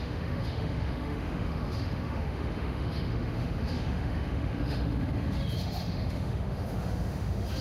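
Short, high chirps that slide downward, repeating about once a second over a steady low background rumble.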